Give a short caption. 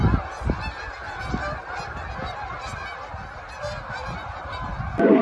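A large flock of geese flying overhead, honking in a continuous overlapping chorus.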